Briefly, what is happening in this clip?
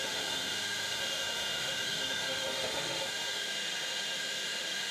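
Water-cooled slow-speed cut-off saw running steadily, its fine abrasive disc grinding slowly through stainless steel with a steady whine.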